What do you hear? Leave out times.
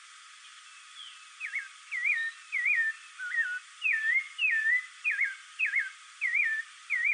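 Spectacled thrush singing.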